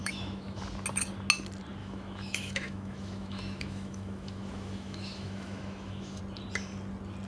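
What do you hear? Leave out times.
Close-miked noodle eating: a slurp of a forkful of noodles early on, chewing, and several sharp clinks of a fork against a plate, over a steady low hum.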